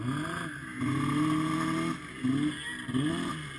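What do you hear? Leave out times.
Snowmobile engine revving: one longer held rev early on.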